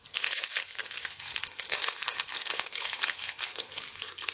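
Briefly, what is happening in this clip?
Crinkling of a Reese's Peanut Butter Cups wrapper being handled and unwrapped.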